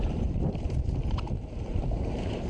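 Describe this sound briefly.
A mountain bike rolling fast along dirt singletrack, with wind buffeting the camera microphone and a heavy tyre rumble. Scattered sharp clicks and rattles come from the bike and trail stones.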